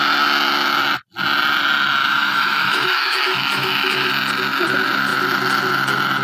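Small battery motor of a homemade paper-cup scribbling robot buzzing steadily as it vibrates, cutting out briefly about a second in.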